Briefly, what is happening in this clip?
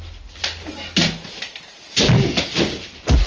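Scuffle between two people: a series of heavy thuds and bangs, about five in all, as bodies are shoved and slammed against walls and a door.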